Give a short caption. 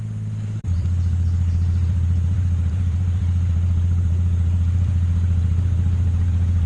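Motor boat's engine running close by.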